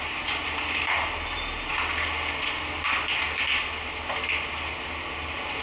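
Radio static from a handheld ghost-hunting spirit box: a steady hiss broken by short crackles and clicks, bunched between about a half and four and a half seconds in.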